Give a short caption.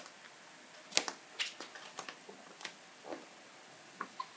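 Hands working wet, soapy clear paint protection film over a car's hood and front bumper: scattered soft clicks, squishes and a few short squeaks as the slick film is pressed down, lifted and pulled.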